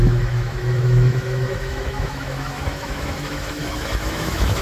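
1983 Evinrude 70 hp two-stroke outboard motor running at about half throttle, with slow throttle response from a throttle the owner finds sticking. Its deep steady drone weakens about one and a half seconds in.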